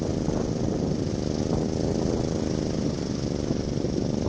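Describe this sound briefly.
Small 3D-printed wind turbine spinning in strong storm wind: a hum from the rotor and generator whose pitch wavers slightly with the gusts, over heavy wind rumble on the microphone.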